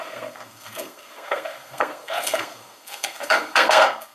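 Rustling and crinkling of a paper doily and washi tape being handled and pressed onto a balloon, in short irregular bursts. It is loudest about three to three and a half seconds in, then cuts off suddenly.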